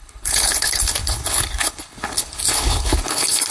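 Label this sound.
twigs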